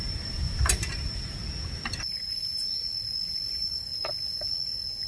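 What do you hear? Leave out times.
A hatchet splitting dry kindling.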